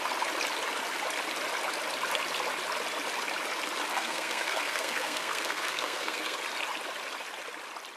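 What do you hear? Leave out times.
Water cascading down a small waterfall over mossy rocks.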